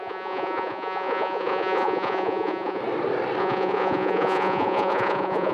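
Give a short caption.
Avro Vulcan XH558's four Rolls-Royce Olympus turbojets during a display pass.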